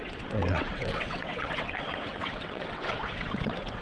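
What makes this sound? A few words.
river water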